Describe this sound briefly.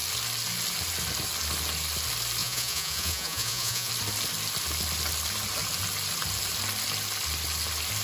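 Veal shanks sizzling in hot olive oil in a frying pan, a steady frying hiss.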